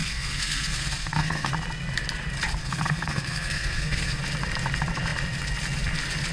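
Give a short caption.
Electric mountain bike pedalled up a rough, steep trail: tyres crackling over loose stones and dirt, with frequent clicks and rattles from the drivetrain and frame. Over it runs a steady high whine from the assist motor.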